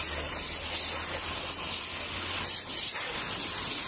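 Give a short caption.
High-pressure water jet spraying onto a motorcycle's engine, exhaust and wheel: a steady hiss with water spattering off the metal and the ground.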